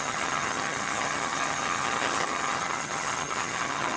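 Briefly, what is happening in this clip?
Vehicle engine running at road speed under a steady rush of wind and road noise.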